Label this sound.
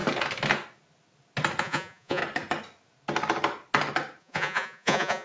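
computer keyboard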